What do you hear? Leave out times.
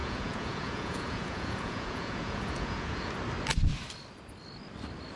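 A percussion cap fired on the empty cylinder of a cap-and-ball revolver sets off a pile of loose black powder in a fire lay.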